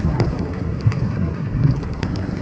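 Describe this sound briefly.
Gusty storm wind rumbling on the microphone, with scattered sharp ticks spread through it.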